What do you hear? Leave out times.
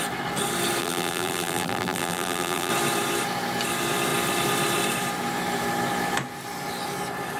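Monarch lathe running steadily while a twist drill cuts a deep hole into a spinning 1144 Stressproof steel shaft. The drilling hiss comes in stretches with short breaks.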